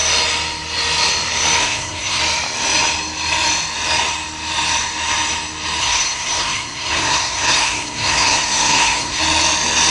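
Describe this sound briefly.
Electric T-Rex 450-clone RC helicopter in flight: the high whirring whine of its motor, gears and spinning rotor rises and falls in loudness as it flies.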